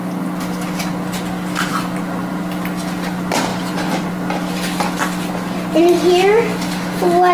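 A steady low hum in a small room, broken by two light clicks a couple of seconds apart, then a young girl's voice comes in near the end.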